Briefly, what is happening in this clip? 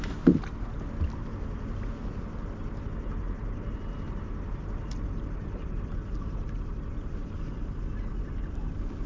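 Steady low rumble aboard a small aluminium fishing boat, with a faint steady hum and a few short sharp knocks.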